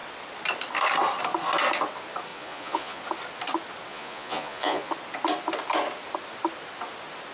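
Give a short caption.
Scattered light clicks, taps and small clatters of hand work on a stopped metal lathe, as the carriage and tool post are shifted and a copper pipe is set in the chuck. They come at an uneven pace in short clusters, with no motor running.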